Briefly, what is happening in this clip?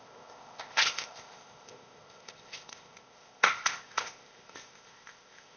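Sharp cracks and snaps at irregular intervals.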